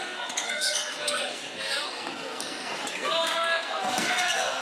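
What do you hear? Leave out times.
A basketball bouncing repeatedly on a hardwood gym floor during play, with people's voices echoing in the hall.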